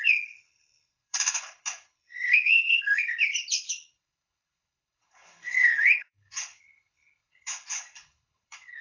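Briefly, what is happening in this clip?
White-rumped shama (murai batu) singing.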